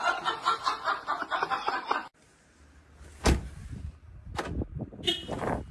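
Voices laughing and chattering, cut off abruptly about one and a half seconds in; then a car door handle is worked and the door clunks, three sharp knocks about a second apart, the first the loudest.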